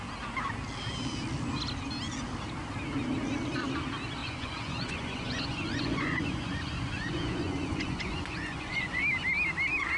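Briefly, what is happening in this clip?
Birds calling outdoors: small birds chirp throughout.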